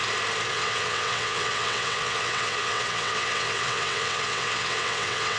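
Film projector running steadily, a constant mechanical whir.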